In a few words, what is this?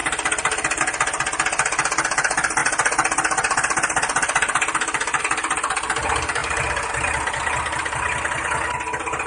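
tractor engine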